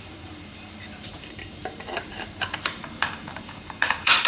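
Pieces of a 3D-printed plastic submarine model being handled: scattered light clicks and taps, then three sharp plastic clacks about four seconds in.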